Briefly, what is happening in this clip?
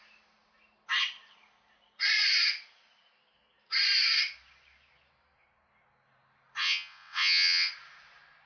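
Squirrel calling.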